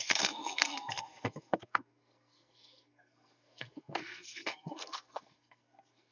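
Trading cards and card boxes being handled: quick clicks, taps and rustling for about two seconds, a pause, then another short spell of clicking and rustling.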